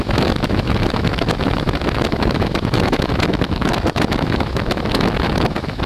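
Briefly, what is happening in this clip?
Loud, steady wind rush and buffeting on the microphone of a motorcycle riding at about 90 km/h, with engine and road noise underneath.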